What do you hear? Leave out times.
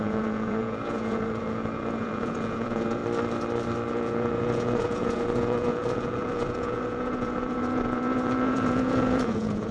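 Rally car engine heard from inside the cabin, driven hard on a gravel stage.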